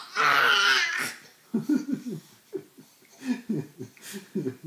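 Baby laughing as he is lifted and played with: a breathy, high squeal of laughter in the first second, then a string of short laughing bursts.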